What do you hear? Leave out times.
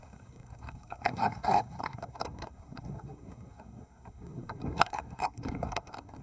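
Tyre rolling noise and wind on the microphone from a slow ride over pavement on a pedal bike.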